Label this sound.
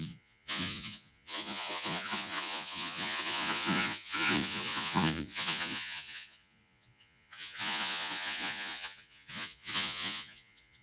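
plastic bag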